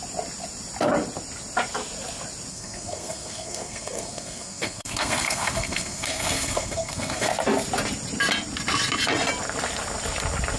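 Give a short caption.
Insects chirring steadily, a constant high-pitched drone.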